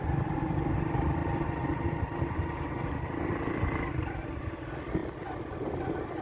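Motorcycle engine running while riding, its note easing off slightly a little past halfway.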